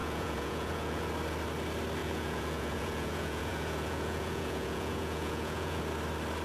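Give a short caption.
Steady drone of a Cessna 172's piston engine and propeller in flight, heard inside the cabin, holding an even pitch and loudness throughout.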